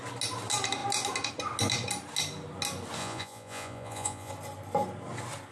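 Metal bolts and fittings handled against a ceramic toilet cistern: a series of sharp irregular clinks and scrapes over a faint low steady hum.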